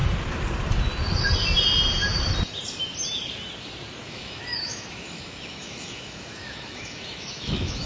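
Outdoor ambience: wind rumbling on the microphone, loud for the first few seconds and again near the end, with scattered short, high bird chirps.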